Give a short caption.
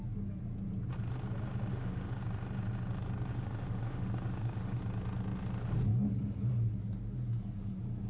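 Volkswagen Golf GTI rally car's four-cylinder engine running steadily, heard from inside the cabin.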